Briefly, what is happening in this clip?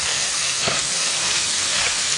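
Saturated steam venting under pressure from the discharge pipe of a homemade gasification boiler.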